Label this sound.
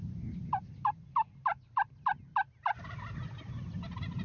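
turkey call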